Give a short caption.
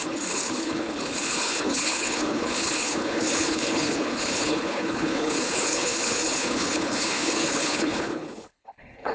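Turning tool cutting grooves into the face of an oak blank spinning on a wood lathe: a steady scraping hiss of the tool on the wood over the lathe's running hum.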